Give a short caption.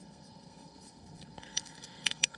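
Small metal clicks of a hand wrench working on a small Honda engine's carburetor.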